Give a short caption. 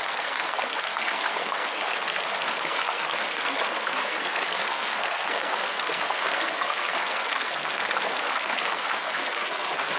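Creek water running steadily, an even rush with small gurgles and no pauses.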